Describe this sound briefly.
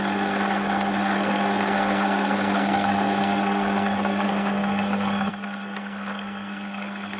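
Small benchtop metal lathe running steadily, its motor humming, while a twist drill in the tailstock bores out a phosphor bronze bush.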